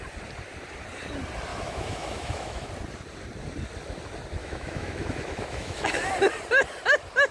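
Small waves of sea surf washing onto a sandy beach, with wind buffeting the microphone. Near the end come five short, loud, high-pitched calls in quick succession, each rising and falling in pitch.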